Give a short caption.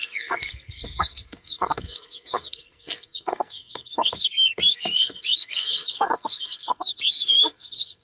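Domestic chicks peeping in runs of rapid, high, wavering cheeps, while a mother hen gives short, low clucks among them.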